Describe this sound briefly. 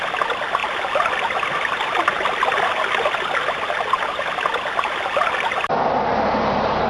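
A stream babbling, a steady rush of water.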